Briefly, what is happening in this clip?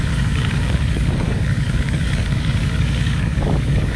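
PZL-106 Kruk agricultural aircraft's engine running on the ground with the propeller turning: a loud, steady low drone.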